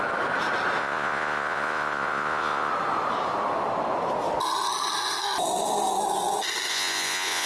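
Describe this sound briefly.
A penguin colony calling in a dense, continuous chorus.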